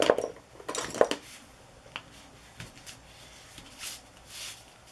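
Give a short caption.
Paper being folded and handled on a cutting mat.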